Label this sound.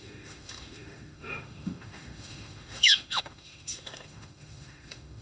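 parrot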